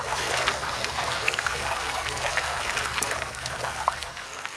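Water bubbling and trickling, a dense stream of small bubbles popping, over a faint low hum; it starts suddenly and cuts off abruptly.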